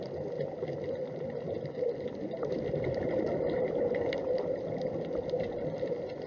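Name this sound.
scuba bubbles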